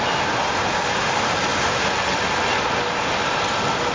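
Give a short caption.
Track tamping machine and ballast regulator running steadily as the track is leveled and tamped, a continuous heavy machinery drone.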